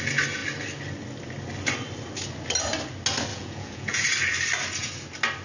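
Steel cookware and a metal spoon clinking and scraping on the stovetop in several short bouts, over a steady low hum.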